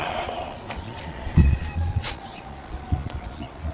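A faint, distant siren wailing, its pitch falling slowly and then starting to rise again at the end. Under it is quiet outdoor background with a few low thumps from the phone being handled.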